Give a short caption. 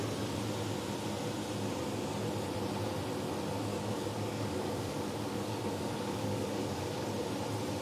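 Steady mechanical hum.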